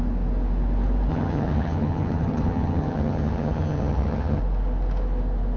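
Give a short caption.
Diesel engine of a MAZ city bus, heard from inside the bus, running under load as it drives and turns.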